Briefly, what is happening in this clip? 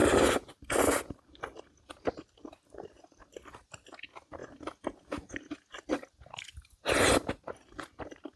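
A person eating: steady chewing with many small wet mouth clicks, broken by several louder crunching bites spread through.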